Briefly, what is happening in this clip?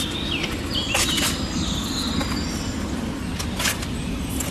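Small birds chirping on and off over a steady low background rumble, with scattered small clicks and scrapes from a spoon and hands working potting soil into a concrete planter.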